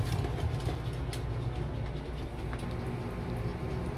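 Steady low hum of a running air conditioner, with a few faint light clicks over it.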